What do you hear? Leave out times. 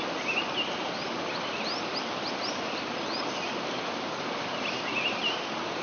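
Outdoor nature ambience: a steady rushing like running water.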